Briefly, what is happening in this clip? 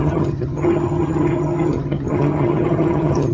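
Whirlpool Cabrio top-load washer, which has no agitator, running its wash stroke.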